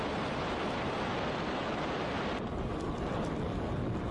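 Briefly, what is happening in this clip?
Wind rushing over an action camera's microphone on a moving road bike, with tyre hum underneath.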